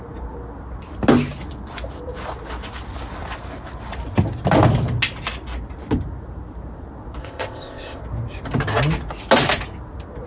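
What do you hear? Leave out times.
Scattered knocks and clicks from hands and tools working on an aluminium-profile kitchen frame.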